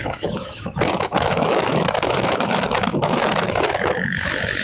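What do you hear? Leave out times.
Motorcycles riding at speed, heard from a following motorcycle.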